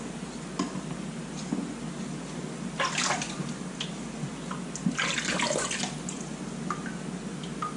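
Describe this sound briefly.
A straight razor drawn in light honing strokes across the wet 6000-grit side of a combination waterstone, polishing and refining the edge: faint wet swishes and small scrapes.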